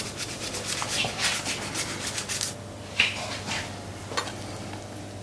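Truffle being shaved on a handheld truffle slicer, a quick run of rasping strokes that stops about two and a half seconds in. A few light knocks follow.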